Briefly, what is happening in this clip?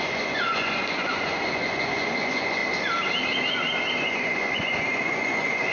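Tropical forest ambience.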